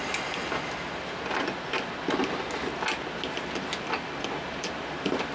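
Scattered light clicks and ticks of a nylon zip tie being threaded through and worked on a small plastic gimbal frame, irregular rather than rhythmic, the loudest about three and five seconds in.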